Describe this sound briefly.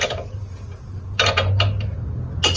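Steel bearing-puller parts and a wrench clicking and clinking as the puller is adjusted and turned.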